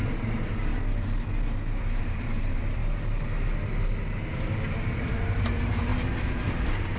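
Tractor engine running steadily while travelling on the road towing a grain cart, a constant low rumble.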